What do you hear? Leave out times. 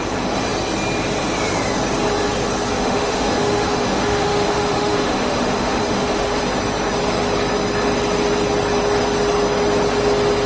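A 2000 mm five-layer cast stretch film machine running: a steady whir and hum of motors and blowers.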